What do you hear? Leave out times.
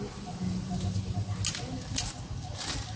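Pruning shears snipping ficus (rubber fig) branches.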